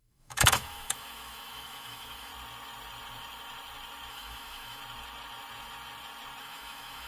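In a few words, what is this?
background noise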